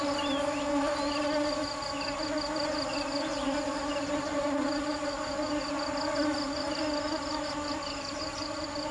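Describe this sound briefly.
Honeybees buzzing: a steady, even droning hum, with a fast high trill and scattered short chirps faintly behind it.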